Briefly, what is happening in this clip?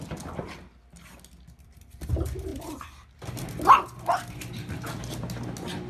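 Chihuahua growling and letting out a few sharp barks while worrying a rug, the rug scuffing on the floor.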